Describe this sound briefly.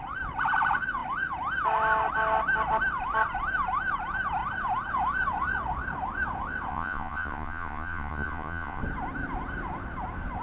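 An emergency siren yelping in quick up-and-down sweeps.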